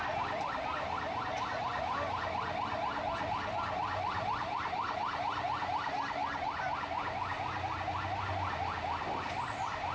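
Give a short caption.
Several fire truck sirens sounding at once.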